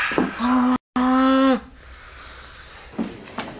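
A long, drawn-out shout from a person on one held note, broken by a brief dropout about a second in, which stops about two seconds in.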